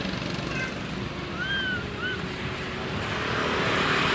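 A few short, high, arched squeaks from an infant long-tailed macaque: a brief one about a second in, then a longer rising-and-falling call and a short one near the middle. They sit over a steady background rush that grows louder near the end.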